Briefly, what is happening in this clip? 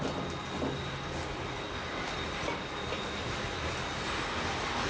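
Freight train of coal hopper cars rolling past, a steady rumble of wheels on rail with a few sharp clacks.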